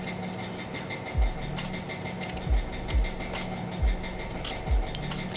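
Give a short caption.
Hands handling the small plastic parts of a car key fob while the old coin-cell battery is taken out of its holder.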